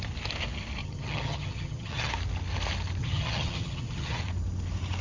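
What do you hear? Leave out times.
Dry leaf litter crackling and rustling in irregular bursts as a hand brushes dead leaves aside and digs a wild mushroom out of the soil, over a steady low rumble.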